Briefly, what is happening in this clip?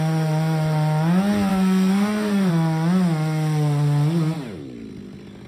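Chainsaw coming down from high revs to idle.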